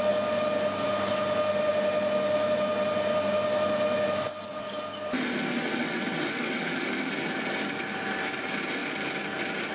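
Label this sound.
metal lathe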